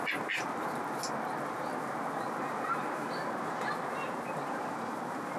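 Two short, sharp bird calls in quick succession just after the start, then a couple of faint chirps, over a steady background hiss.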